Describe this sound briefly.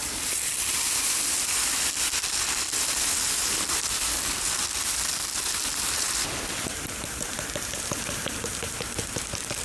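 Jjapaghetti noodles, sliced steak and green-onion kimchi sizzling in a hot black griddle pan.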